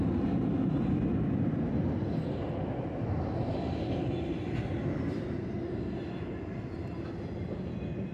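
Autorack freight cars rolling past on the rails: a steady rumble and rattle of wheels and car bodies that slowly fades as the tail end of the train goes by.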